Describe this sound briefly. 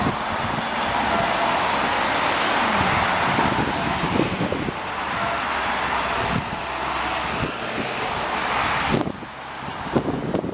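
NJ Transit commuter train approaching slowly toward a grade crossing, its rumble mixed with steady wind noise on the microphone.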